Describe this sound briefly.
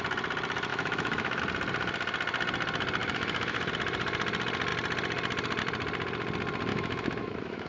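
Kubota ZT155 single-cylinder diesel engine of a two-wheel walking tractor running under load as it pulls a loaded trailer through mud.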